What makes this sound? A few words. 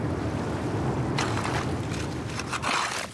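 waves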